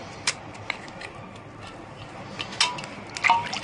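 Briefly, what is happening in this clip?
Knife blade scraping the thin surface layer off a wet grey stone block, in short scratchy strokes with sharp clicks, over a bowl of water with small drips and splashes between strokes.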